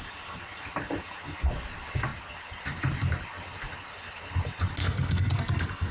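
Typing on a computer keyboard: a few scattered keystrokes, then a quick run of keys near the end.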